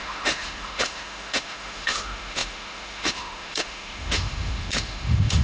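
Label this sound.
garden hoe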